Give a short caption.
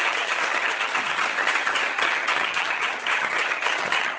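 Applause from a small audience and the cast: many hands clapping together at a steady level.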